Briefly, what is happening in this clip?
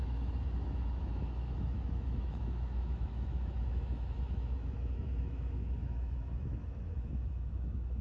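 Generator powering the parked FRA X-ray rail inspection car DOTX 216, running steadily with a low drone.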